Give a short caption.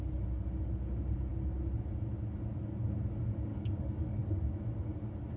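Tyre and road noise inside a car at highway speed: a steady low rumble with a hum, from tyres rolling on saw-grooved concrete pavement.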